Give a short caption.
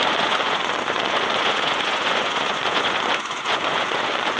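Onboard sound of a racing go-kart at speed: the kart's engine running hard, with rushing, crackly wind noise on the microphone.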